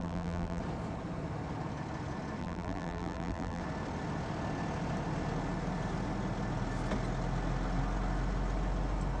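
Semi truck running: a steady diesel engine rumble with road noise, growing a little louder near the end.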